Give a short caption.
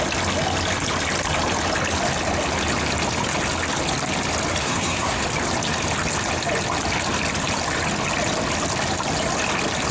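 Small solar-powered garden fountain: water spilling over a rock ledge and trickling into a pond, a steady splashing trickle.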